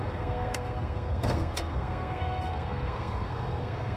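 Steady low rumble of traffic, with a few light clicks and one louder sharp knock near the end.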